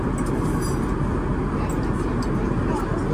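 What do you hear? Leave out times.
Steady cabin noise of an Airbus A380 in flight, an even rumble and hiss of engines and airflow.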